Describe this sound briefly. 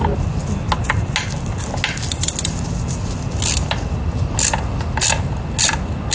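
Hand socket ratchet clicking as it backs out the skid-plate bolts on a Yamaha YZ250F dirt bike.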